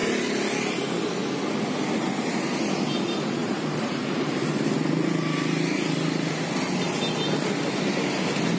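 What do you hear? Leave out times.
Steady road traffic noise as small motorcycles and motor scooters pass along the street, their engines swelling and fading a few times.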